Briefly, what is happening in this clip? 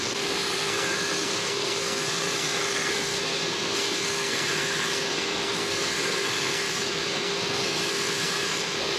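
Stationary belt sander running steadily while the hub end of a wooden wagon-wheel spoke is pressed against the belt and shaped, the grinding hiss shifting each time the spoke is moved on the belt.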